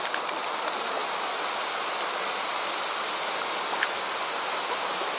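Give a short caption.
Steady rush of running water.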